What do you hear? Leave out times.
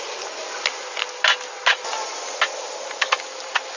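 Split firewood being thrown into a steel wheelbarrow.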